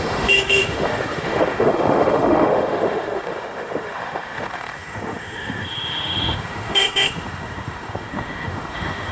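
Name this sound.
vehicle horn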